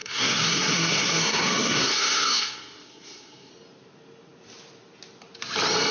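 Cordless drill running in two bursts of about two seconds, drilling a pilot and countersink hole into a wooden board with a countersink drill bit. The motor's pitch sags near the end of the first run, and the second run starts a little over five seconds in.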